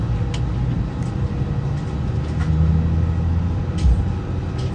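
Airliner cabin noise inside an Airbus A319: a steady low rumble with a few scattered light clicks and a short low thump about four seconds in.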